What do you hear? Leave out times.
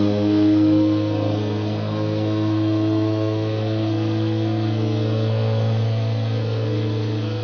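Turbocharged Mazda FE four-cylinder engine running hard under load on a dyno. Its note holds fairly steady.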